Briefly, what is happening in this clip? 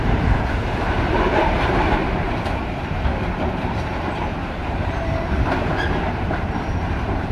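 Hydraulic demolition excavators working on a metal-clad building: steady diesel engine rumble with scattered metallic clanks and crunches of sheet metal and steel being torn and dropped.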